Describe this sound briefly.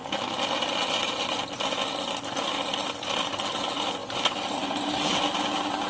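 Ridgid K-1500 sectional drain cleaning machine running steadily, its electric motor turning the spiral steel cable down the sewer drain to try to pull out a jetter hose stuck in a collapsed pipe.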